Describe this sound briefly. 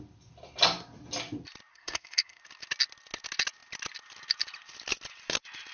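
Rapid metallic clicking and rattling from a lifting chain, hook and ratchet straps being rigged onto a battery module.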